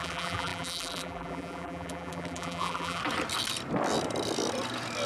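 Spinning reel being cranked under load while a fish is fought on the line, with scattered clicks and a short burst of noise about four seconds in. A drawn-out voice starts near the end.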